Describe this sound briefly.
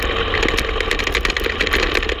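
Honda TRX450 ATV's single-cylinder four-stroke engine running steadily under way, heard close up from the handlebars.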